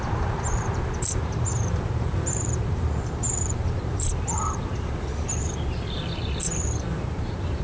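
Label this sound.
cardinal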